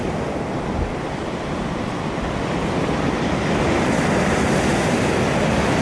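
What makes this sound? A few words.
ocean waves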